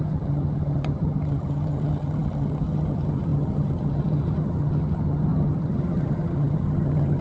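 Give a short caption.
Steady low engine-like rumble that slowly grows louder.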